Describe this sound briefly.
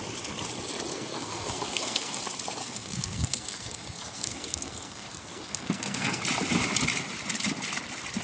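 Water splashing and trickling as crowded rainbow trout thrash at the surface of shallow water, a continuous run of many small, sharp splashes.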